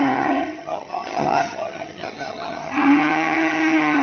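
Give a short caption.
Cattle mooing.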